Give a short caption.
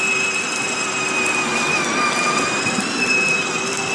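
Battery-powered ride-on toy Mercedes GL-Class car driving, its electric motors and gearboxes giving a steady high whine.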